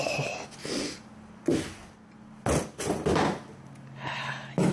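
A steel ball peen hammer head, still in its plastic wrap, knocking against a wooden desk: three sharp knocks, the loudest near the end.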